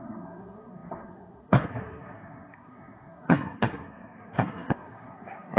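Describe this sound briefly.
Aerial firework shells bursting.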